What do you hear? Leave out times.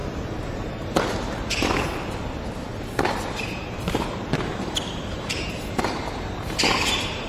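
Tennis rally: a serve.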